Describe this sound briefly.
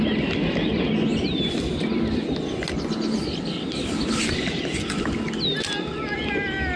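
Birds calling around a pond over a steady outdoor hiss.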